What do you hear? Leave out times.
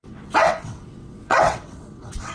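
Pug barking.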